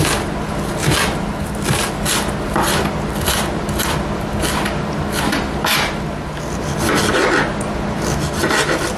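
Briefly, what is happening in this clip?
Kitchen knife chopping bell pepper and onion on a cutting board: separate sharp strikes on the board, irregular.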